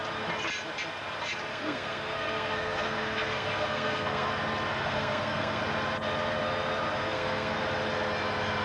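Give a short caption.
Heavy log truck's diesel engine running steadily to power its hydraulic grapple crane while logs are lifted and swung, its note shifting several times as the crane is worked.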